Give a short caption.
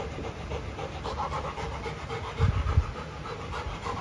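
Golden retriever panting steadily with her mouth open while she sniffs and mouths a carabao horn chew, with a few dull thumps scattered through.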